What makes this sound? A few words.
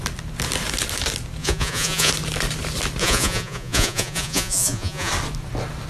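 plastic bag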